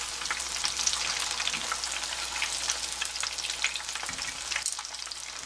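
Breaded squid rings and battered squid deep-frying in shallow oil in a frying pan: a steady sizzle full of small crackling pops.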